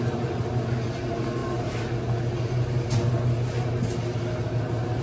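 A steady low mechanical hum, with a few faint knocks.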